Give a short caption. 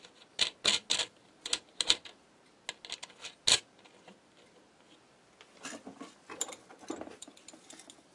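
Irregular clicks, knocks and light metallic clatter of hand work with small hardware on a wooden frame: bolts, wing nuts and the painted wooden feeder parts being handled and set against each other, with a few louder knocks.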